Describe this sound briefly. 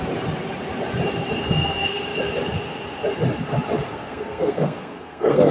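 81-740.1 Rusich metro train pulling out of the station past the platform.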